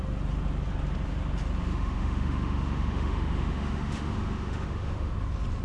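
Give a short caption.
Outdoor street noise: a steady low rumble of road traffic.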